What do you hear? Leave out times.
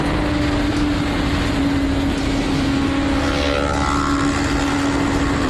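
Motorcycle riding in traffic: the engine runs at a steady pitch under wind rush.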